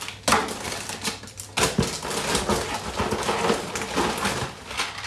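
Plastic snack wrappers crinkling and rustling as packets are handled, with a few sharper knocks about half a second and one and a half seconds in, over a low steady hum.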